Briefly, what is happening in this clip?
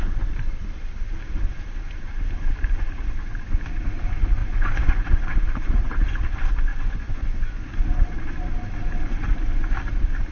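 Mountain bike ridden down a dirt forest singletrack: a steady low rumble of tyres on dirt and wind buffeting the camera microphone, with frequent knocks and rattles from the bike over bumps.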